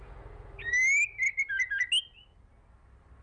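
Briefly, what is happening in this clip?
White-rumped shama singing.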